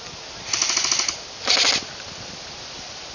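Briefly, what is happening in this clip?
Airsoft electric guns firing full-auto bursts: about eight bursts of fast, rattling shots.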